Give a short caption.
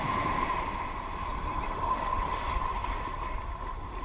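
Small waves washing in shallow surf with wind buffeting the microphone.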